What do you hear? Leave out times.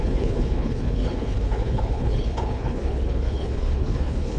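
City street traffic.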